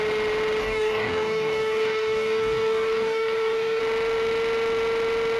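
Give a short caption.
Electric motor and propeller of an XUAV Skysurfer RC plane whining in flight, heard through the onboard camera's microphone.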